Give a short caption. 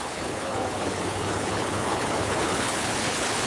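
Water spilling over a low spillway and rushing down a rocky creek bed: a steady, dense rush of white water.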